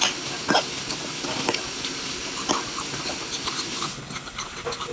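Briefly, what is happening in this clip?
Close-up eating sounds: chewing and mouth noises while eating salad and toast, with irregular sharp clicks of a fork against the plate.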